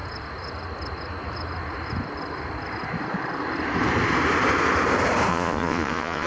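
Boeing 757-200's jet engines roaring as the airliner rolls out on the runway just after landing. It is a broad rushing roar that swells from about two and a half seconds in and peaks near the end.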